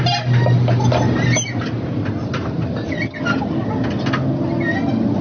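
Metal hand tools clinking, knocking and squeaking against a truck's wheel hub, with a steady low hum for the first second and a half.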